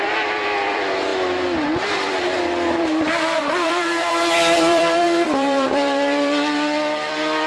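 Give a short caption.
Racing touring car engine at high revs, climbing in pitch and dipping briefly at several gear changes.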